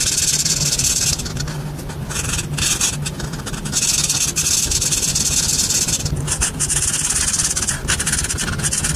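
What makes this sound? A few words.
marker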